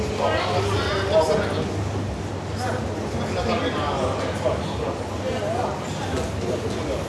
Soundscapes > Urban
AMBTran Trainstation GILLE VIENNA ZoomH3VR 2026-01-12 BFormat 5.6 16
3d, ambisonics, announcement, people, public, trainstation